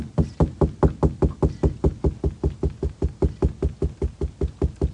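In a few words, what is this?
knocking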